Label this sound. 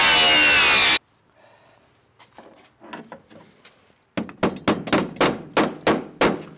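angle grinder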